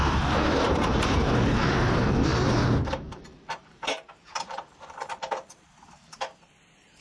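A loud, steady motor sound that stops abruptly about two and a half seconds in, followed by scattered light clicks and taps.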